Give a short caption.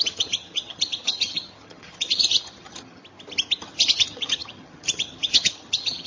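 European goldfinch calls.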